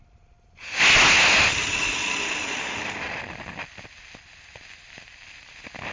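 Estes C11 model rocket engine firing on a snow sled. A loud, sudden hiss starts about half a second in and lasts under a second, then a fainter hiss with a few light clicks fades away over the next few seconds.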